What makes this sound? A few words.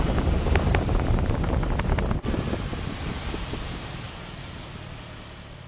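car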